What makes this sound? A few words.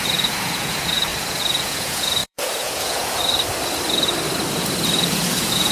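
insect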